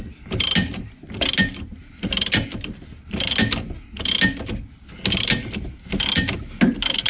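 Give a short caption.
Ratchet wrench clicking as it tightens a 14 mm suspension bolt.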